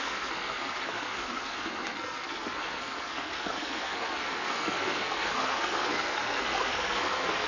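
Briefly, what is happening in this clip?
Steady rushing and splashing of water pouring from a swimming pool's spillway water features.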